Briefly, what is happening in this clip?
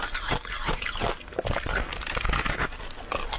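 Close-miked biting and chewing of a large frosty chunk of ice: loud, dense crunching and crackling with sharp snaps, going on without a break.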